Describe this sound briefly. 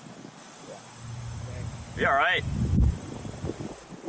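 A golf club striking a ball off the tee with a sharp crack, amid wind rumbling on the microphone and a few brief voices.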